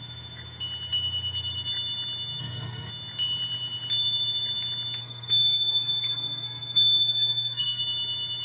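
A small three-bar glockenspiel struck gently with a wooden mallet, about a dozen slow strikes across three high notes. Each note rings on for several seconds and overlaps the next.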